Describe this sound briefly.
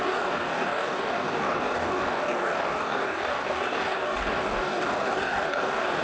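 A steady, engine-like motor hum with a fixed pitch.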